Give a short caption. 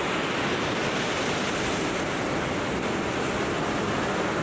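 Ocean surf: waves breaking and washing up the beach in a steady, unbroken rush.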